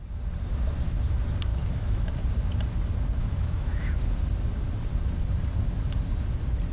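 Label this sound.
insect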